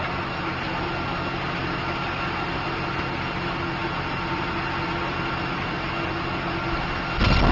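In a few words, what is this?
explosion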